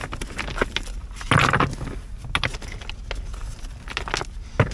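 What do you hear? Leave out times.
Loose stones and rock chips clinking and clattering against each other as they are shifted and pulled out by gloved hands.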